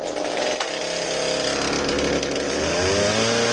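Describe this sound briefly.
Older Stihl MS-series chainsaw's two-stroke engine running just after a fuel line replacement.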